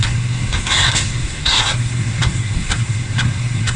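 Apple IIc's built-in 5.25-inch floppy drive reading a game disk: the drive head steps with short clicks about twice a second, with a couple of longer buzzing seeks about a second in. A steady low hum runs underneath.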